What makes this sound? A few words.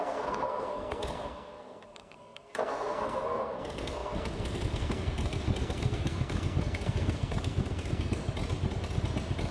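car engine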